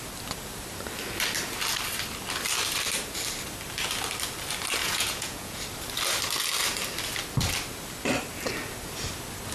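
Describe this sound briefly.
Irregular scratching, rustling and clicking of a kitten's claws catching on a fleece robe and sofa fabric as it plays, in scattered clusters with a few sharper ticks.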